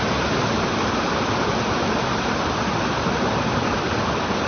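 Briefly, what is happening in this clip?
Steady rush of running water in a creek fed by a nearby waterfall.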